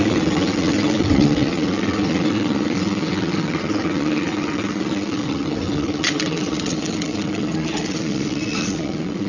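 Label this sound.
vehicle engine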